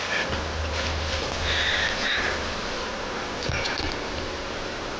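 Soft sniffing sounds, with a single light knock about three and a half seconds in.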